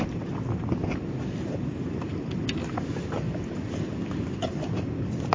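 Steady low rumble of wind on the microphone, with scattered small clicks and rustles as bamboo sticks and a plastic bag are handled.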